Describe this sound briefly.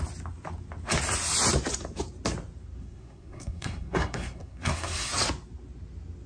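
A vinyl record in its black inner sleeve sliding against the cardboard of an album jacket as it is drawn out of the pocket.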